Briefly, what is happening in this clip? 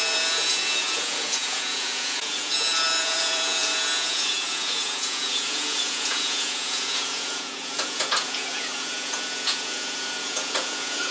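Handheld belt sander running across a wooden panel.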